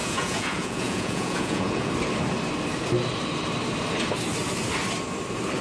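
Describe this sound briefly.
Toilet roll and kitchen towel bundling packaging machine running, with its conveyors moving packs of rolls.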